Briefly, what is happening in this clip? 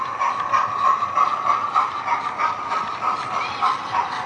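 Model trains running on a model railway: a steady whine from the small electric motors and gearing, with a fast, even clicking from wheels running over the track.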